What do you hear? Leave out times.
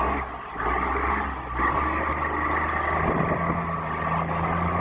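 A wheelstanding fire engine's engine running steadily as the truck drives off down the track.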